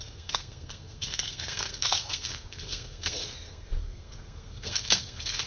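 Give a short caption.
Small plastic bags of diamond-painting resin drills crinkling and rustling in short irregular spells as they are picked up, sorted and set down.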